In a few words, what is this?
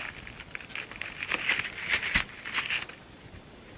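packaging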